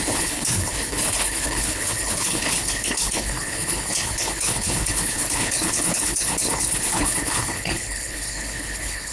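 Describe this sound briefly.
Wire whisk beating bubbling butterscotch caramel sauce in a stainless steel saucepan, the wires clicking and scraping fast against the pan over a steady faint hiss.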